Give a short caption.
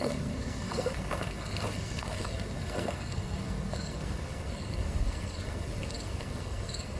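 Handling noise while landing a hooked bluegill by hand: small clicks and rustles of fly line and grass.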